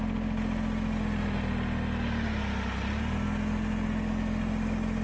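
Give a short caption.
Kubota BX compact tractor's three-cylinder diesel running steadily under load as the backhoe bucket is curled in to drag the mired tractor backwards through the mud.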